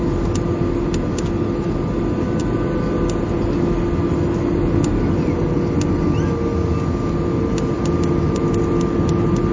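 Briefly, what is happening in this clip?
Steady jet-airliner cabin noise: the engines and rushing airflow as heard inside the passenger cabin, a constant roar with a few steady hums running through it and scattered faint clicks.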